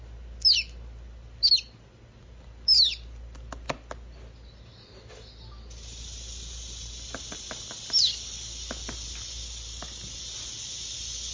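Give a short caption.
A young chick cheeping in short, high single calls while held in a Gaboon viper's jaws, the distress calls of envenomated prey. The calls come in clusters.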